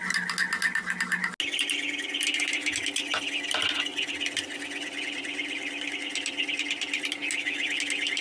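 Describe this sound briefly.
A metal spoon rattling rapidly against a ceramic mug as coffee mix, sugar and water are whipped by hand into dalgona foam, a fast run of clicks.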